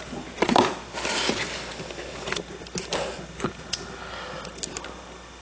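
Tape being peeled off a cardboard box and the flaps pulled open: a sharp snap about half a second in, then a second or so of tearing, followed by scattered light rustles and clicks of cardboard.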